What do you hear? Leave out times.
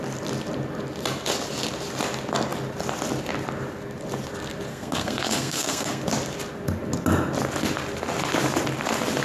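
Black plastic courier bag crinkling and rustling as it is handled.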